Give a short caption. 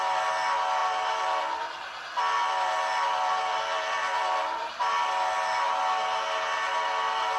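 Sound-decoder air horn of an HO scale Southern Pacific ALCO PA model diesel locomotive, sounded as three long blasts.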